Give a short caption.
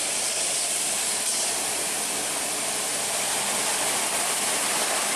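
Heavy diesel truck engine labouring up a steep grade and passing close.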